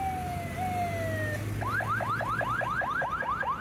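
Police vehicle siren: two slow falling tones, then from about two seconds in a fast yelp of rising sweeps, about five a second, over the low hum of passing traffic.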